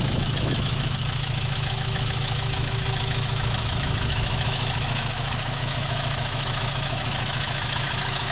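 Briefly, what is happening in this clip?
SD404 compact tractor's three-cylinder diesel engine idling steadily.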